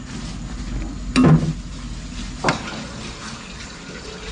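Pot of tinola broth with tilapia and papaya bubbling at a steady boil, with two short knocks about a second and a half and nearly three seconds in, the first the louder.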